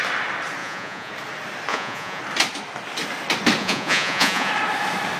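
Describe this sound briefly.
Ice hockey play: skates scraping and carving on the ice.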